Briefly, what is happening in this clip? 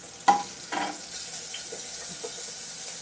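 Crushed garlic-and-salt seasoning sizzling in hot fat in a pot as the rice is started.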